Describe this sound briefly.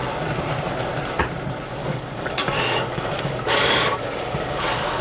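Wooden chopsticks knocking and scraping against a stainless steel pot while stirring instant ramen noodles in a reduced broth that is starting to stick to the pot's bottom. A couple of sharp knocks early on.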